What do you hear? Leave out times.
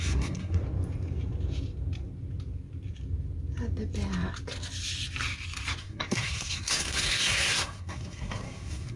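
Paper collage work: paper rustling and scraping as a glue brush is worked over the paper.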